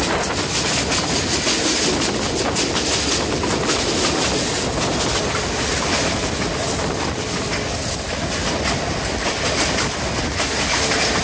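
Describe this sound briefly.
Passenger train running along the line, heard from an open carriage window: a steady rumble and rush of the moving train with a fast, continuous clatter of wheels on the rails.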